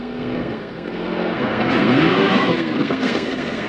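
Car engine sounds from an action film playing on a television: an engine revving up and falling away, loudest about two seconds in, over a noisy background.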